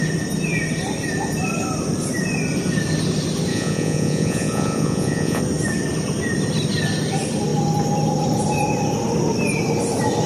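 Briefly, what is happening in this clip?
Tropical outdoor ambience: a steady high-pitched insect drone, with birds giving short chirps over and over and a few lower calls now and then.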